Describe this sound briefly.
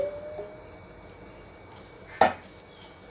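A steel bowl clinks with a short metallic ring as it is tipped to pour purée.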